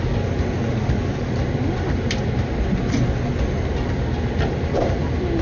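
Steady low outdoor rumble with a few faint ticks, and one sharp click about four and a half seconds in.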